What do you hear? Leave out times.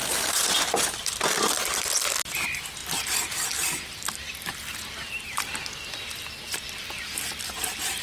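A cleaver slicing raw beef on a wooden chopping block.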